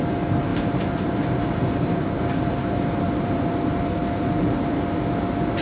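Steady running noise of an electric S-Bahn train heard from inside the driver's cab, with a constant high-pitched whine. Faint clicks come about half a second in, and a short, sharp click comes near the end.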